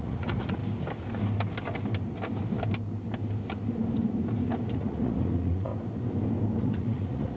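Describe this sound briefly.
Sunrise Seto/Izumo 285-series sleeper train heard from on board as it pulls out of a station. Wheels clack over rail joints and points above a steady low hum.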